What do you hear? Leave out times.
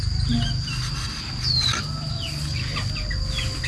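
Outdoor ambience of small birds chirping in short falling calls over a steady high insect drone, with a low rumble underneath.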